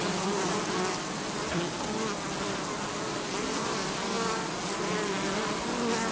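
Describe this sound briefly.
A dense, steady buzzing of many honeybees at the hive entrance.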